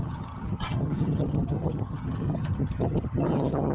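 Wind rumbling on the microphone, with crinkles and small clicks of plastic toy packaging being handled and cut open with scissors.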